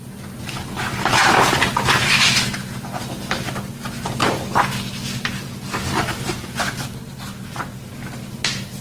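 A sheet of paper rustling as it is folded in half lengthwise by hand, loudest about one and a half seconds in, followed by short scratchy strokes as fingers press the crease flat, and one sharp crisp click near the end.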